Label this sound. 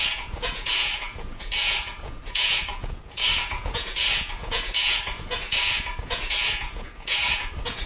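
ratchet wrench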